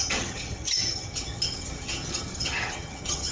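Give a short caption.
A cage of lovebirds chirping.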